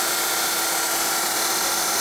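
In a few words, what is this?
grinding spindle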